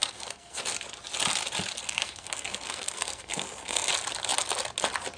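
Grey plastic shipping bag crinkling and rustling as hands pull and tear at it to open it, an irregular, continuous crackle.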